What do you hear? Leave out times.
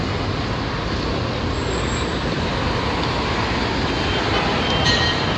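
Steady city traffic noise.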